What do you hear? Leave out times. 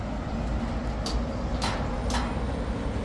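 Steady low city-traffic rumble with a faint engine hum, and runs of short sharp clicks and taps.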